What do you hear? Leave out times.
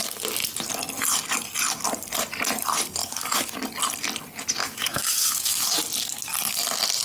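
Crispy honey-glazed fried chicken (Honey Combo) being bitten and chewed close to the microphone: a long run of quick, sharp crunches.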